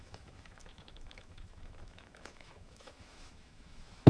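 A plastic Funko Soda can being squeezed and twisted by hand, giving small scattered plastic clicks and crinkles, then one loud knock near the end.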